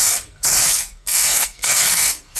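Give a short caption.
Paint being sprayed onto the plow's metal parts.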